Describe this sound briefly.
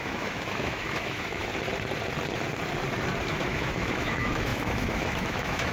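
Steady rain pattering on the tarp overhead, many small drop ticks over an even hiss.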